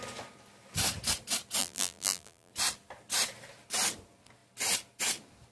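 Aerosol can of anti-corrosion spray fired in short bursts, a quick run of about seven in a second and a half, then five more spaced apart. Rustproofing being sprayed into a car's wheel arch.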